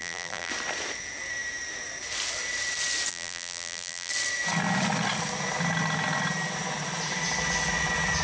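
A few soft rustling steps in dry leaves over a thin steady high whine. About four and a half seconds in, a deep rumble starts suddenly and keeps growing louder.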